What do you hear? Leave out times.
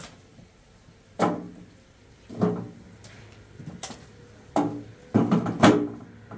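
A series of irregular knocks and thumps, about seven, each with a short ring after it.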